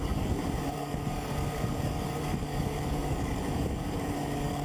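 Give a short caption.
Race pickup truck's engine heard on board at racing speed.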